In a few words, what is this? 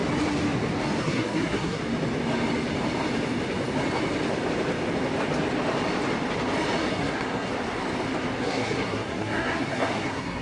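steam train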